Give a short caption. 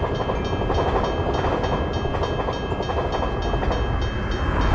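Railroad crossing bell ringing rapidly while a passenger train rumbles through the crossing.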